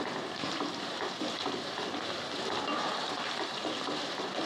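Sliced small red onions and garlic frying faintly in sesame oil over low heat, a soft sizzle with scattered small crackles, as a wooden spatula stirs them around the pan.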